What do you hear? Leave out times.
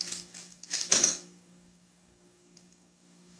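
Guoguan Yuexiao 3x3 speedcube turned at speed.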